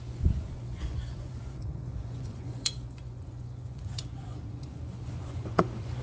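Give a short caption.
Metal tongs and a kitchen knife clicking against a plastic cutting board while a grilled bone-in steak is handled and sliced.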